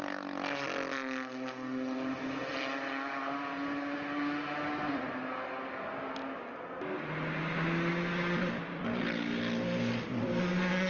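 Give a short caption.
Ford GT GTE race cars' 3.5-litre twin-turbo V6 engines passing at racing speed.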